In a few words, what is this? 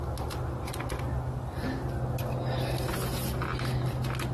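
wiring connector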